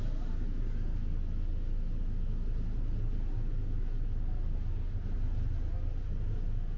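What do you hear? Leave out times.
River tourist boat's engine idling with a loud, steady low rumble while passengers board.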